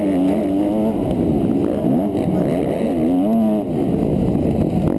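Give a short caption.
250 cc four-stroke motocross engine racing hard: revving up and dropping back through the gears, its pitch rising and falling again and again.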